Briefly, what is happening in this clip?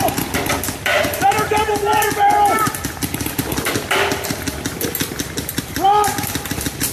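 Paintball markers firing in rapid strings of shots across the field, mixed with players' long shouted calls.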